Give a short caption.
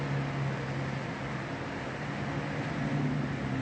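Steady mechanical hum: a low drone with an even hiss over it, swelling slightly a few times but never stopping.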